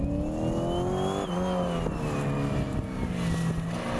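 Camaro's engine under hard acceleration on an autocross course: the revs climb for about a second and a half and drop sharply at an upshift. They then rise again and fall back as the driver lifts and gets back on the throttle between the cones.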